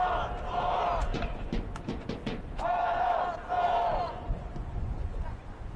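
A large group of football club supporters chanting in unison: two pairs of long shouts, each pair about a second apart, with short sharp beats between them.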